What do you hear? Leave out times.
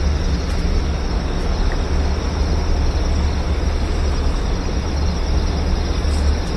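Insects chirring in a fast, even pulsing trill, over a steady low city rumble.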